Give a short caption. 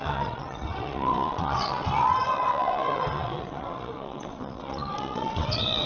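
Volleyball rally in a gym: high voices of girls calling and shouting on and off, over scattered thuds of the ball being struck and of players' feet on the sport court.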